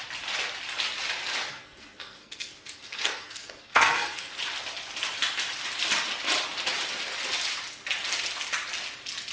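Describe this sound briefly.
Dry macaroni pasta poured from a bag into a steel pan, rattling in spurts, with three sharp knocks along the way.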